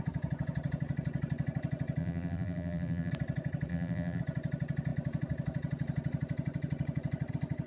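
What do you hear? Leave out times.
Generator engine running steadily, with a rapid, even beat and a low hum.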